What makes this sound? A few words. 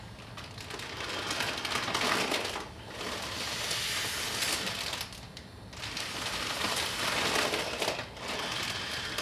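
plastic bag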